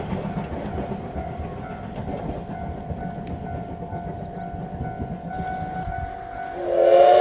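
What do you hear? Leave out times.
Double-headed steam locomotives, C11 and C12 tank engines, passing close with their coaches.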